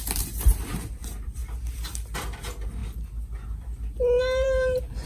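A cat meowing: one long, level meow a little over halfway through, followed by two short, quieter chirps just before the end.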